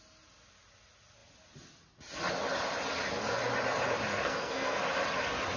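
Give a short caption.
CNC plasma table's torch cutting quarter-inch steel plate: a steady hiss from the arc and air jet.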